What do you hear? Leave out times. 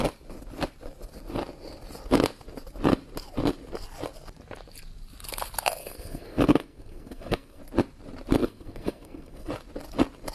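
Close-up crunching and chewing of shaved ice taken by the spoonful, with many irregular sharp crunches throughout.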